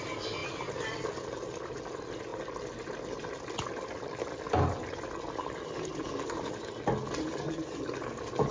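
Lamb curry simmering in a stainless steel pot as it is stirred with a silicone spatula, with a few sharp knocks against the pot, the loudest about four seconds in.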